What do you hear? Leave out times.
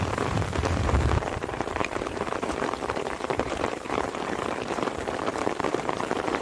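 Light rain falling steadily, a dense patter of many separate drops.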